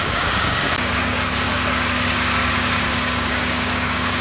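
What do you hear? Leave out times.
A fishing boat's engine running steadily under way.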